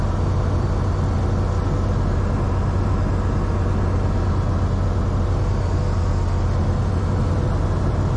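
The Grob G109B's Rotax 912 flat-four engine and constant-speed MT propeller droning steadily in flight, heard from inside the cockpit.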